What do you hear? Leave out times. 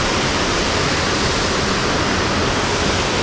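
Waterfall: water pouring steadily, an even rushing noise with no change in level.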